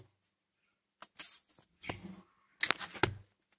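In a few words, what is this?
newspaper rustling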